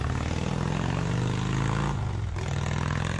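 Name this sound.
motorcycle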